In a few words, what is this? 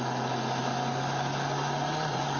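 car engine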